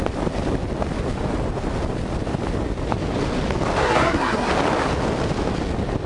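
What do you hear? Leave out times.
Steady wind buffeting the microphone of a moving motorcycle at road speed.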